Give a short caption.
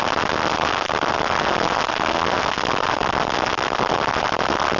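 Off-road motorcycle riding fast on a dirt track, heard from an onboard camera: the engine and wind on the microphone blend into one steady, loud, distorted rush with no breaks.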